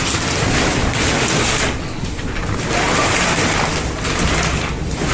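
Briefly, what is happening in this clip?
Clear plastic mattress wrap rustling and crinkling as it is pulled off the mattress, in several swishes.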